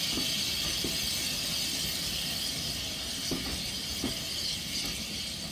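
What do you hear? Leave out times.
SECR P class tank locomotive No. 323 'Bluebell' working a train past.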